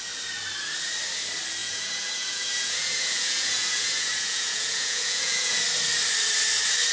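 Eachine E011 micro quadcopter's tiny brushed motors and propellers whining in flight, a high thin whine that wavers slightly in pitch and grows steadily louder as the drone comes closer.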